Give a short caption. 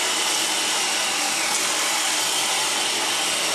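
Two compact one-handed cordless reciprocating saws, a Milwaukee M18 Hackzall and a Kobalt 24V, running at the same time as their blades cut protruding nails flush with a wooden board.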